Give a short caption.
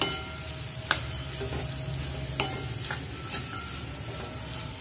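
A steel spoon stirring cooked peas into sizzling onion-tomato masala in a metal kadai. Irregular scrapes and clinks of the spoon against the pan sound over a steady frying sizzle.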